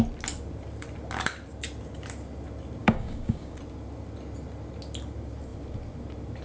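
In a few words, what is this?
cutlery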